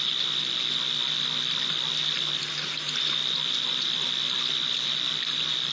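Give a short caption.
Night chorus of calling insects or frogs: one steady high-pitched trill. Over it come scattered soft clicks and wet lapping from lions drinking at the water's edge.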